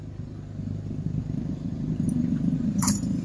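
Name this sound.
engine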